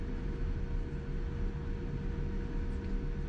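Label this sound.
airliner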